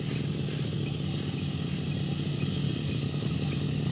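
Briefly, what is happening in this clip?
Motorcycle engine running steadily as the bike approaches, growing gradually louder.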